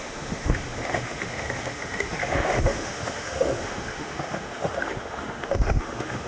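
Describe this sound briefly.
Aftermath of a 40-pound tannerite blast on a beaver dam. The blast's rumble dies away while mud clods and debris rain down with scattered thumps, a few of them heavier. Water starts rushing through the breached dam.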